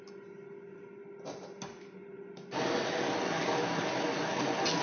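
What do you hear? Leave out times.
Electric stick blender puréeing a pot of chilli, onion, garlic and tomato: a low steady hum and a couple of light clinks of a glass pot lid.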